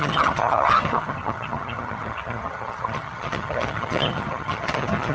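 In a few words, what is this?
chicken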